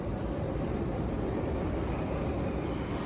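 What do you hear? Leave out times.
Metro train running along a station platform.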